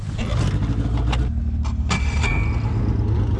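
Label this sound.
snowmobile engine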